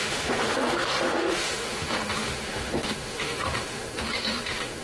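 Computer keyboard being typed on: faint, irregular runs of keystrokes as an IP address is entered.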